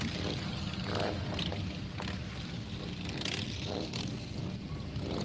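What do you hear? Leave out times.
A procession of heavy touring motorcycles riding past at low speed, their engines rumbling steadily.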